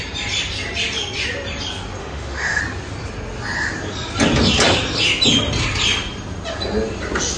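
Crows cawing a few times with smaller birds chirping, and a brief louder noise about halfway through.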